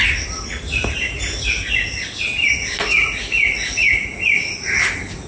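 A bird calling in a quick series of short, falling chirps, about three a second, faint and at a distance. Louder calls come at the start and near the end, and a single sharp click falls about halfway through.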